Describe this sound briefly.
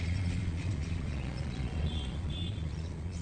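High chirps of small caged birds several times over a steady low rumble of market background noise.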